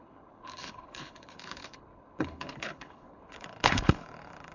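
Quick bursts of clicking and rattling, a knock about halfway, then a loud double thump near the end.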